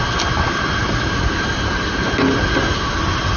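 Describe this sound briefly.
Scattered clicks and knocks from handling a clear plastic egg carton and setting eggs into a small metal camp pot of water, over a steady low rumble.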